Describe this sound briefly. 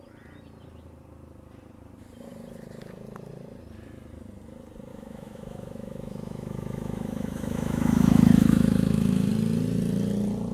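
A motor vehicle engine passing by.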